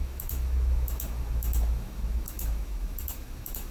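Computer mouse button clicked about six times, each a sharp pair of clicks (press and release), while numbers are entered on an on-screen calculator. A faint low hum sits underneath.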